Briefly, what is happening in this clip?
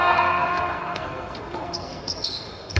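A basketball bouncing on a hardwood court amid players' shouts and calls, in a large, mostly empty arena.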